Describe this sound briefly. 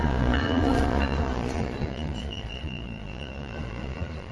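A diesel-hauled commuter train pulls into the station.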